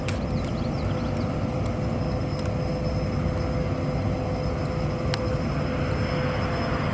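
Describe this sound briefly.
John Deere combine harvester's diesel engine running steadily as the machine drives and turns, with a thin steady whine above the rumble.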